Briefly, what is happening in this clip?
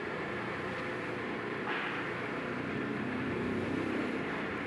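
Roofing-sheet roll-forming machine running: a steady mechanical rumble from its chain-and-sprocket drive and forming rollers.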